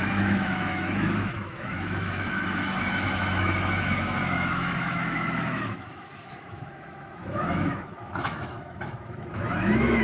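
Diesel engine of a TCM FD30 3-ton forklift running as the forklift is driven and turned. It drops to a quieter stretch a little past the middle, then revs up louder, its pitch wavering, near the end.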